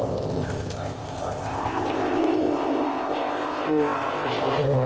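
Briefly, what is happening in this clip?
Extra 300 aerobatic plane's propeller and six-cylinder Lycoming engine running at display power overhead.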